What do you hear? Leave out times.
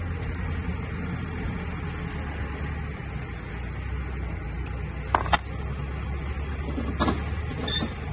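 Polishing machine running with a steady low hum, with a few sharp metallic clinks.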